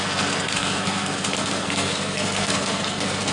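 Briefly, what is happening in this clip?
Arc welding on a steel pipeline repair sleeve.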